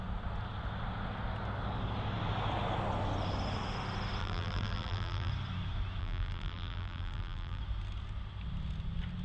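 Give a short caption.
A road vehicle accelerating over a steady low rumble.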